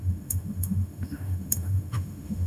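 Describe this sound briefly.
Computer mouse buttons clicking as strokes are drawn.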